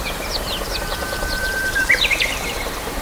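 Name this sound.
helicopter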